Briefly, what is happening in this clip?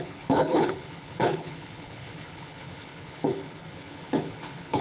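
Sliced onions frying in hot oil, nearly golden brown, with a steady sizzle.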